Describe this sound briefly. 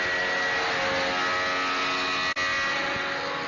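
Automatic hammer-handle copying lathe running, its motors whining steadily while the spinning cutter drum shapes a wooden blank. The sound grows louder and fuller during two long stretches of cutting into the wood.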